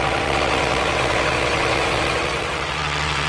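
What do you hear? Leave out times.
Heavy diesel engines of farm machinery, a Case IH tractor with a silage wagon and a wheel loader, running steadily on a maize silage clamp.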